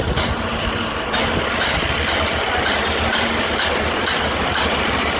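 Construction-site machinery running with a steady low rumble, overlaid by sharp ticks about twice a second.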